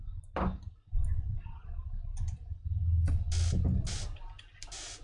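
Clicks and knocks of small tools being picked up and set down on a workbench, with low handling rumble and a few short hissy bursts in the second half.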